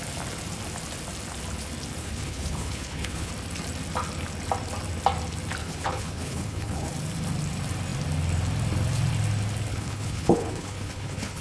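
Pot of soup simmering on a portable gas stove, a faint steady bubbling, while a ladle stirs through it, with a few light knocks against the pot around the middle and once more near the end.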